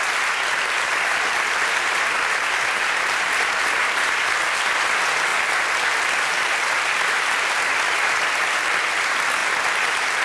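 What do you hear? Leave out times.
Theatre audience giving steady, unbroken curtain-call applause, many hands clapping at once.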